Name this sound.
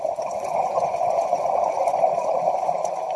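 scuba regulator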